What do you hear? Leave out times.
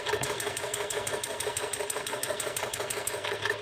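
Small homemade single-cylinder model engine built from plumbing parts, running steadily on its new homemade carburetor with a rapid, even firing beat.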